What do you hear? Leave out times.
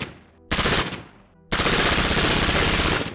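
PSA Freedom AR-15 fired in rapid strings of shots.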